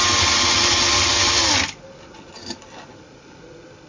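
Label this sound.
drill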